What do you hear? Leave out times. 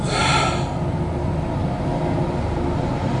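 CSX diesel locomotives leading an intermodal freight train, their engines running under load.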